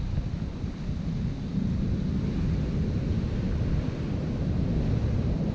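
Heavy storm surf breaking and washing up over the beach, a dense, low rumble that grows a little louder about two seconds in, with wind buffeting the microphone.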